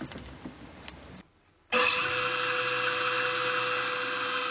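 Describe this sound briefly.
Band saw running steadily and cutting through a small wooden block, a constant hum with a high whir.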